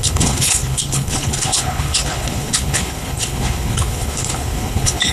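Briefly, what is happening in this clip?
Eating sounds: a metal spoon clinking against a glass bowl, and chewing, heard as scattered sharp clicks and clinks over a low steady hum.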